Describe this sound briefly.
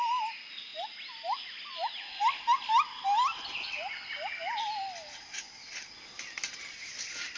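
Animal calls in a nature ambience.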